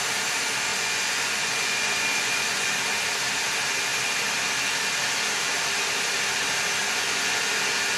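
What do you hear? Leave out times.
Portable table saw running loud and steady while a wooden aileron is fed through the tilted blade, ripping a bevel along its edge.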